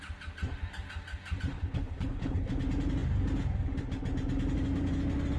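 A Suzuki King Quad 300 ATV's single-cylinder four-stroke engine is cranked on the electric starter. It catches about one and a half seconds in and then runs at a steady idle.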